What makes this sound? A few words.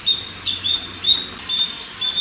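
animal call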